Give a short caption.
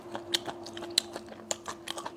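Close-up chewing of a mouthful of stir-fried velvet antler mushrooms, with many small, irregular crisp crunches and mouth clicks; the mushrooms are crunchy.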